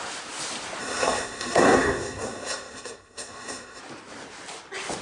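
A person being thrown and landing on a padded mat: one loud thud about one and a half seconds in, amid the rustle of cotton gis and shuffling feet.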